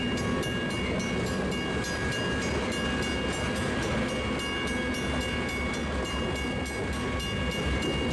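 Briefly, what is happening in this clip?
Freight train cars rolling steadily through a level crossing, their wheels clattering and rumbling on the rails. A Western Cullen Hayes mechanical crossing bell rings continuously over the train's noise.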